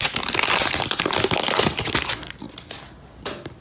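Foil trading-card pack wrapper being torn open and crinkled in the hands, dense crackling for about two and a half seconds. It then goes much quieter, with a few light clicks as the cards are slid out.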